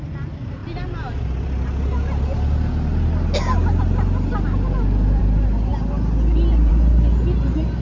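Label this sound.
vehicle engine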